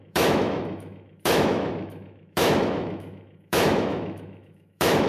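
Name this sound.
rifle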